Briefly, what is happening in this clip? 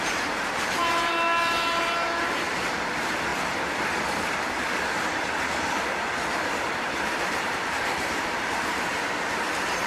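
Loaded tank wagons of a freight train rolling past close by: a steady rolling noise of steel wheels on rail.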